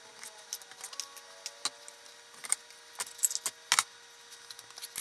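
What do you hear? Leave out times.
Irregular light clinks and taps as a ladle scoops pickle slices and brine from a plastic bowl into a glass mason jar, knocking against the bowl and the jar.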